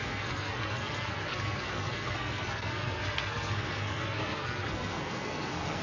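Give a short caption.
Chicken thighs sizzling in a hot frying pan, a steady hiss over a low hum.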